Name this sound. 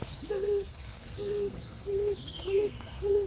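bird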